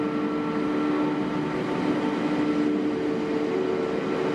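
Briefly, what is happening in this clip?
JR West 521 series AC/DC electric train pulling in along the platform and slowing to a stop.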